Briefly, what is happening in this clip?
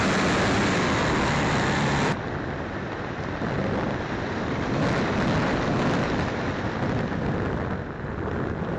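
Loud, rough wind noise buffeting the microphone of a camera mounted on a Multiplex Easy Glider foam RC glider in flight.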